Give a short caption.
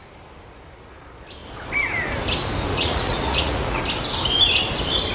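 Small birds calling and chirping in short high notes over quiet outdoor ambience.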